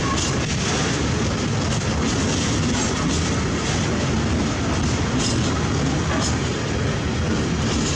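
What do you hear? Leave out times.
A freight train of tank wagons rolling past, a steady loud rumble of wheels on rails with occasional clacks over the rail joints.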